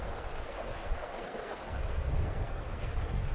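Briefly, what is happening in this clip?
Water churning and splashing in the propeller wash and wake of an aluminium jon boat pulling away under an ePropulsion Spirit 1.0 Plus electric outboard; no motor tone stands out above the water.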